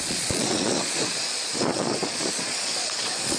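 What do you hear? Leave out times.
Aerosol spray-paint cans hissing steadily as paint is sprayed onto a board.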